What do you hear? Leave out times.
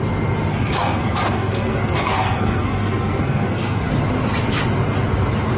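Metallic clunks and rattles from a sport motorcycle being handled on its metal fold-up trailer.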